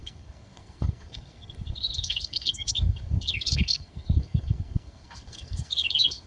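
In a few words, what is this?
bird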